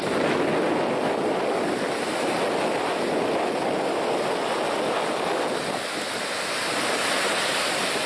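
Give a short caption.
Sea surf breaking on a sandy beach: a steady, loud wash of small waves rolling in and spilling onto the shore, swelling and easing a little.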